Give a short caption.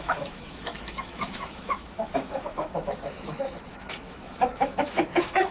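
Game rooster clucking.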